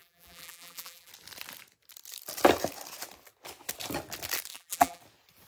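Foil-wrapped Pokémon trading card booster packs and their cardboard box being handled, crinkling and rustling irregularly, with two louder sharp crackles about two and a half and four and a half seconds in.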